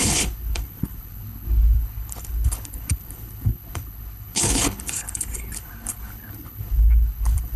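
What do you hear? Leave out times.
Dry sunflower seeds handled and pressed one at a time into a raw potato: faint ticks and rustles of the seed shells.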